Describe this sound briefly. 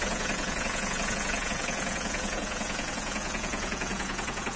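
Mitsubishi L300's 2.5-litre diesel engine idling steadily, with a diesel knock, heard close up at the valve cover with the oil filler cap off. This is shown as a blow-by check: the owner says the engine still runs smoothly but some smoke is already showing, though it is still holding up.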